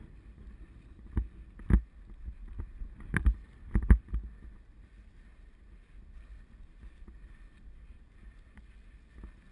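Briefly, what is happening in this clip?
Mountain bike riding a dirt and leaf-covered singletrack, heard from a GoPro camera carried on the ride: a steady muffled rumble of tyres and air, with sharp knocks and rattles as the bike hits bumps.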